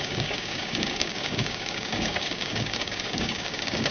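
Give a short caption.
Heavy rain beating on a 2011 Infiniti EX35's roof and windshield, heard from inside the cabin: a dense, steady hiss with many separate drops knocking.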